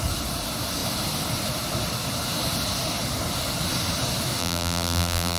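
The 34-metre Leuenfall waterfall pouring down a rock face and crashing into its plunge pool: a loud, steady rush of falling water in strong flow.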